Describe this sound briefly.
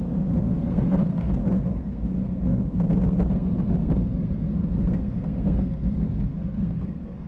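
Thunder.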